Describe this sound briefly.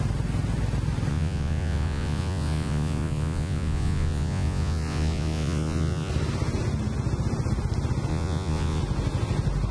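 Steady low rumble of road traffic: motorcycle engines and heavy truck engines running as they pass.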